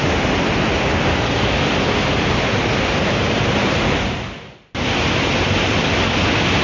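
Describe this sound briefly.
Cave floodwater rushing loudly through a narrow rock passage as a steady white-water torrent.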